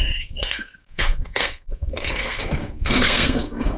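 Clear plastic release film over a large diamond painting canvas crinkling and rustling as the canvas is bent and handled, in irregular rustles and clicks with a louder rustle about three seconds in.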